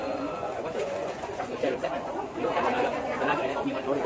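Indistinct background chatter of several voices.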